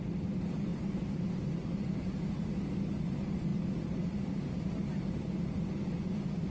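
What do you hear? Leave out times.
Steady low drone inside an airliner cabin as it taxis, the jet engines running at idle with a constant hum and rushing noise.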